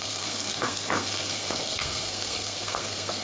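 A metal spoon stirring a thick sauce in a small bowl, clicking against the bowl a few separate times, over the steady sizzle of burger patties frying in a pan.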